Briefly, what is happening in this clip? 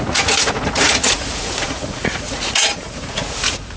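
A series of light metallic clicks and clinks as multimeter test probes and their leads are handled against the metal generator module of a gasifying stove.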